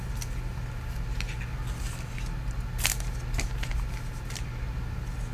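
A few faint clicks and rustles of small objects being handled at a table, the sharpest about three seconds in, over a steady low hum.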